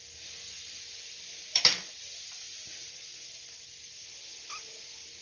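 Steady hiss of room noise with one short clatter of kitchenware about two seconds in and a faint tick near the end, while biscuit dough is shaped by hand beside a metal tray.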